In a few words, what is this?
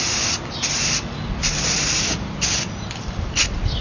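spray paint can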